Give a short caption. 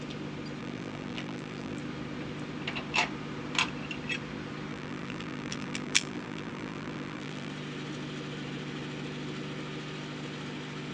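Travel trailer being hitched to a pickup: scattered sharp metallic clanks and clicks of the hitch and safety chains, most of them in two clusters, over the steady low hum of the idling truck.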